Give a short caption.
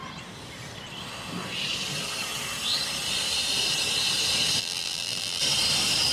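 Water hissing through the valve at the water meter as it is opened slowly to refill the repaired service line.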